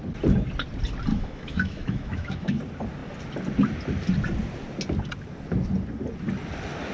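Water lapping and slapping against the hull of a small boat, with wind on the microphone and irregular low knocks.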